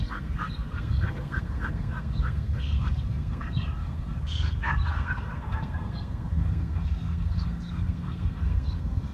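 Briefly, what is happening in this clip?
Siberian huskies making short yips and whines, in runs of quick repeated calls with a few sharper rising ones, over a steady low rumble.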